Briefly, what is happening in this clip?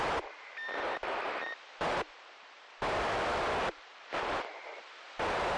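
Icom ID-5100 receiver on the TEVEL-5 satellite's FM downlink: loud bursts of FM static switching on and off.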